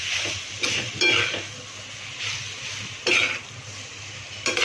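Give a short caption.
A spatula stirring and scraping fusilli pasta around a metal pan on the stove, with five louder scrapes.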